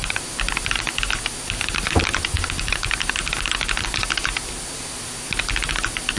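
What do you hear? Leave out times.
Typing on a Keychron Q9 Plus 40% mechanical keyboard with Keychron K Pro Red linear switches and Keychron keycaps. Keystrokes come in quick runs of clicks.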